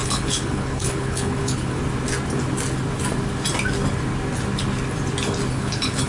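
Metal fork clinking and scraping on a ceramic plate: irregular light clicks, a few sharper ones, over a steady low hum.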